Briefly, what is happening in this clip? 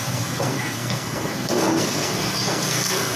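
Clatter and knocks of plastic and metal parts being handled on a top-loading washing machine that is being taken apart.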